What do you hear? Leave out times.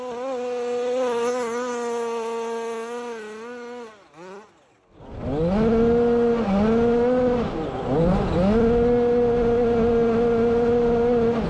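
Engine of a 1/5-scale RC rally car revving up and down over and over as it is driven hard on dirt.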